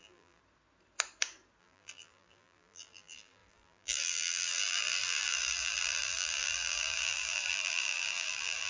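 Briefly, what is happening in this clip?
A few sharp clicks as the Simple Dimple pop hex fidget spinner is handled.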